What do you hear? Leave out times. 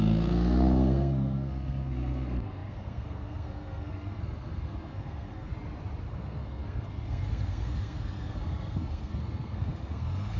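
Car engines running and revving as cars move through a parking area.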